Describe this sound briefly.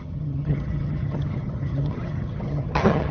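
A low, steady hum runs under a few scattered thuds and knocks.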